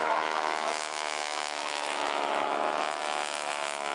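Piston engine of a wing-walking display biplane flying past, a steady drone with several tones.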